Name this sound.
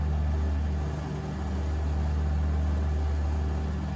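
aircraft engine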